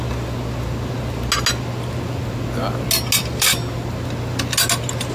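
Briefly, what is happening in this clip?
Metal fork and spoon clinking against a ceramic bowl of seafood pasta while eating: about eight short, sharp clinks scattered through, some in quick pairs.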